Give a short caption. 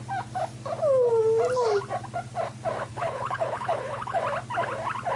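Guinea pigs vocalizing softly.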